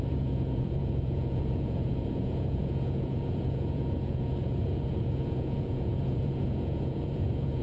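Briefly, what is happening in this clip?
Cessna 175's piston engine and propeller running steadily in flight, heard from inside the cockpit as a loud, even drone with no change in pitch.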